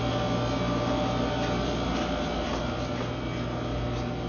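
A steady low hum, even throughout, with a few faint ticks.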